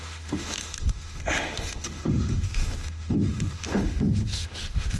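A wet gillnet hauled by hand over a boat's aluminium bow: uneven bursts of splashing, dripping and rustling as the net comes out of the water.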